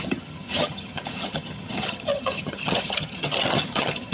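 Cardboard box and clear plastic packaging being handled and opened: scattered rustles, crinkles and scrapes, loudest near the end.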